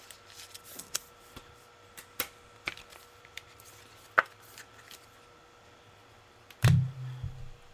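Trading cards being handled on a table: scattered light clicks and snaps of cards, with a louder low thump about six and a half seconds in.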